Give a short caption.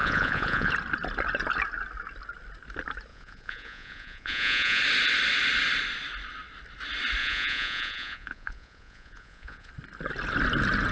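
Scuba diver breathing underwater through a regulator.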